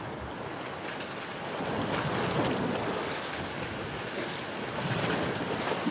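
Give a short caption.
Sea waves washing over a rocky shore.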